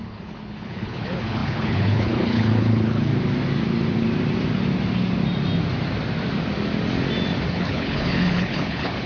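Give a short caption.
Heavy diesel truck tractors hauling tank trailers, engines running steadily as they move off at low speed, with tyre and road noise.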